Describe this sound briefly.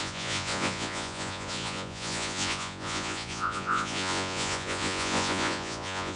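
Plastic bubble wrap crinkling and rustling as it is handled and pulled off a package: a dense, continuous run of small crackles.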